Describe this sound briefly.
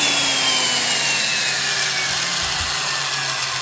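Black & Decker 1321 6-amp half-inch spade handle drill running unloaded with a high whine.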